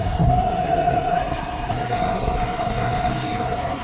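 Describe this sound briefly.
Vacuum emulsifying mixer's motors running with a steady whine.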